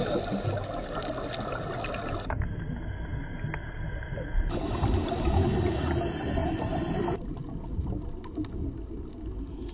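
Underwater ambient noise picked up by a camera in its waterproof housing: a steady low rumble and hiss of water, with faint crackles. Its tone shifts abruptly three times, where one clip is cut to the next.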